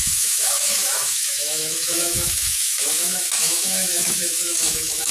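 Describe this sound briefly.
Shrimp sizzling in hot oil and margarine in a pan, stirred with a spatula that clicks and scrapes against the pan now and then.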